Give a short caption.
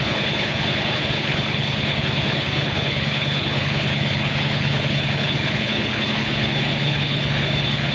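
The diesel engine of CP 1901, a CP 1900-class diesel-electric locomotive, running steadily at idle during test running after heavy maintenance, with a constant high whine over the engine note.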